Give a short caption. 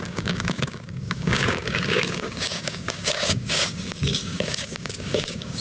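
Close rustling of bedding, clothing and a plush toy being handled: an irregular crinkling with many small clicks.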